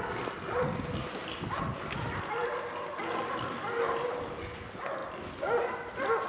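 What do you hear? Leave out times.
Hog-hunting bay dogs barking and yipping in quick, repeated calls, baying wild hogs.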